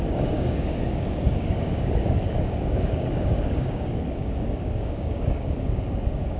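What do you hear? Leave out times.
Wind buffeting the action camera's microphone in flight under a tandem paraglider: a steady, low rushing noise.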